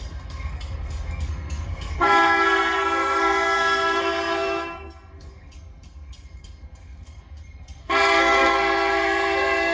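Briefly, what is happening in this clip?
Diesel train horns sounding long multi-note blasts, with the low rumble and wheel noise of a passing train between them.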